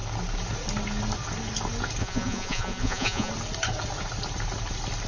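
Potato-dough pinwheels deep-frying in hot oil in a kadhai: a steady bubbling sizzle with scattered small crackles.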